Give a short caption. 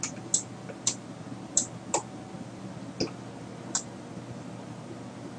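Computer mouse buttons clicking, about nine sharp clicks at irregular intervals, some in quick pairs, over a faint steady hum.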